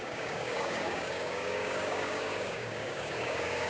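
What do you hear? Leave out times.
Side-by-side off-road vehicle's engine running under way on a dirt trail, its pitch rising and falling with the throttle over a steady rush of tyre and wind noise.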